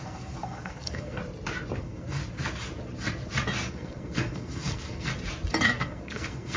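Clinking of a glass pan lid and an enamel pot lid on the stove, with a scatter of soft pops and clicks from the tomato sauce simmering in the frying pan. A sharper, ringing clink comes about five and a half seconds in.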